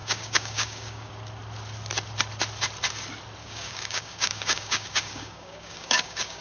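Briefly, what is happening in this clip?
Grass hook (hand sickle) cutting through clumps of grass, each stroke a quick cluster of crisp snips as the blade shears the stems, with short pauses between clumps.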